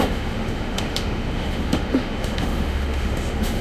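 Loose plastic Lego bricks clicking now and then as a hand rummages through a bin of them.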